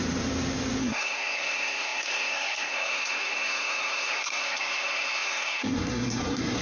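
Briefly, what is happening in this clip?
Steady air-conditioning hum, with a few light clicks as wires and crimp connectors are handled.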